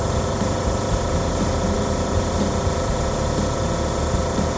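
Small Badger airbrush compressor running steadily under the hiss of a dual-action airbrush spraying paint onto a model locomotive shell.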